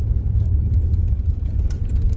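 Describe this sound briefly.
Steady low road and engine rumble of a van driving at road speed, heard from inside the cabin, with small ticks and rattles throughout.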